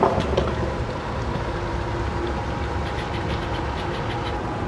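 Steady background noise with a low rumble and a few faint clicks.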